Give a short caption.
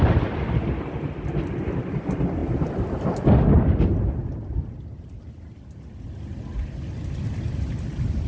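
Heavy rain falling steadily in a thunderstorm, with loud thunder.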